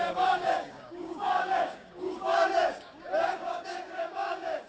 Athens. Protesters in front of the parliament - 05.05.2010